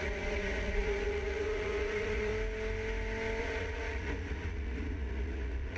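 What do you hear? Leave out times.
Volvo 850 race car's five-cylinder engine heard from inside the stripped cabin under hard acceleration.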